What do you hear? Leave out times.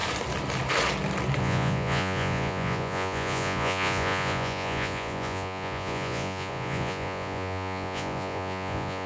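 Plastic candy pouch crinkling and crackling as it is handled and torn open, and a wrapped piece inside is pulled out. The crackles come irregularly, over a steady background hum.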